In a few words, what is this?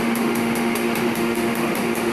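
laser welder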